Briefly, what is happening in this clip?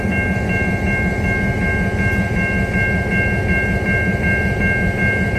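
Two EMD GP38-2 diesel locomotives rumbling past at low speed.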